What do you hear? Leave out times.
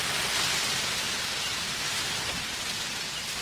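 Fresh cluster beans being snapped into pieces by hand, with occasional sharp snapping clicks, over a steady outdoor hiss. Small birds chirp briefly now and then.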